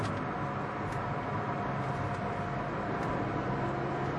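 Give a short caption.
Steady road and engine noise inside a moving car's cabin, with faint held tones above it.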